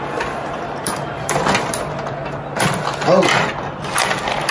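Tabletop rod hockey game in play: irregular sharp plastic clacks and knocks from the rods being pushed and spun and the puck striking the players and boards. The loudest knocks come about three and four seconds in.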